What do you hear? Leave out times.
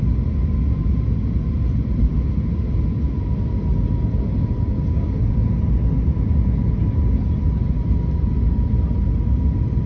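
Steady low rumble of a jet airliner's cabin on its landing approach.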